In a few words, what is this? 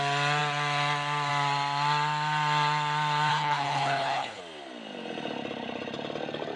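chainsaw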